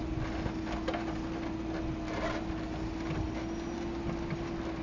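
JCB backhoe loader's diesel engine running under load as the backhoe bucket digs and lifts rocky soil, with a steady high whine over the engine rumble and a few light knocks.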